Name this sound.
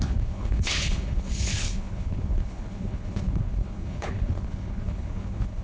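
scissors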